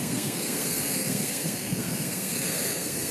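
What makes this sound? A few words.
ocean waves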